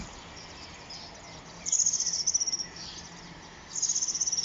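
A songbird singing two short, fast, high-pitched trills, one about two seconds in and another near the end, each lasting about a second, over a faint steady low hum.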